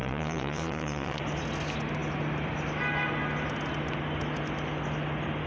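Steady city street noise: a constant low machine hum under a wash of traffic sound.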